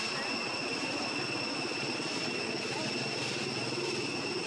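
Steady outdoor ambience: a continuous high-pitched insect drone, with a low engine-like rumble underneath that swells slightly in the middle.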